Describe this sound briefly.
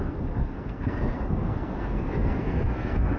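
Wind buffeting the microphone of a handlebar-mounted camera on a moving bicycle: a loud, unsteady low rumble, with a few light clicks.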